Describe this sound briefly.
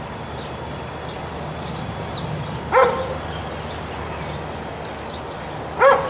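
Gadwall quacking.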